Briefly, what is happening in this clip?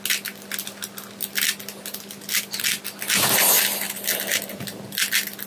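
A plastic 3x3 Rubik's Cube being turned by hand: quick runs of sharp clicks and clacks as its layers are twisted, broken by short pauses.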